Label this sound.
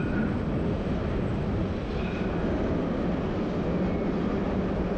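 tram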